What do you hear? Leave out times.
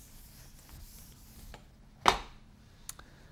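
Whiteboard being wiped with a board eraser.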